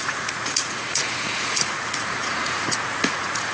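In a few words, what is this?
woodpecker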